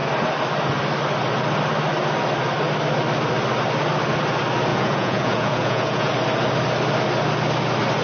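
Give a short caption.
Pacific National 81-class diesel-electric locomotives, EMD 16-cylinder two-stroke engines, hauling an ore train toward and past the microphone. A steady engine drone grows louder as they approach.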